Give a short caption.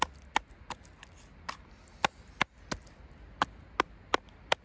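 Kitchen knife point repeatedly stabbing through raw chicken wings into a plastic cutting board.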